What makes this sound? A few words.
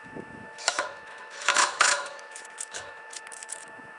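metal strapping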